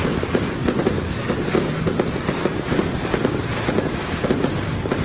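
Aerial fireworks display going off in a dense, continuous barrage: many rapid pops and crackles with no pause between them.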